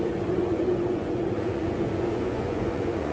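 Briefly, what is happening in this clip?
A car ferry's engines running with a steady low drone and hum, heard from the vehicle deck.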